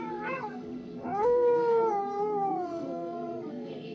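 High howling wails. A short wavering rise-and-fall comes about half a second in, then a long note rises and slides slowly downward in pitch, over a low steady drone.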